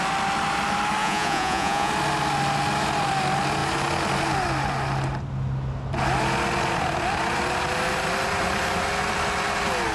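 An engine running, its pitch drifting up and down and sagging now and then, with a short dip about halfway through.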